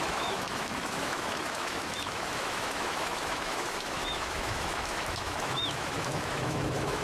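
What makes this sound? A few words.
rain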